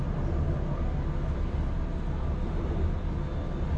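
Utsunomiya Light Line tram running at speed, heard from inside the car: a steady, mostly low running noise of wheels on rail.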